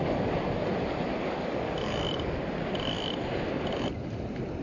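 Wind buffeting the microphone over sea surf, with three short ratcheting bursts from a spinning fishing reel about two, three and four seconds in. The wind noise drops abruptly just after the last burst.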